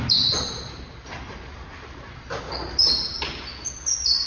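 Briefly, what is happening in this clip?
Basketball bouncing on a hardwood gym floor, with sneakers squeaking in short high chirps, echoing in a large gym.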